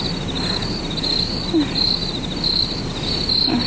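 Cricket chirping: short high-pitched chirps repeating a little more than twice a second.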